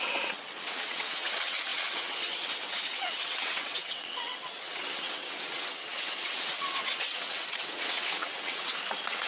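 Forest ambience: a steady high insect drone, with scattered rustles and clicks and a few faint short chirps. The sound cuts out for about half a second near the end.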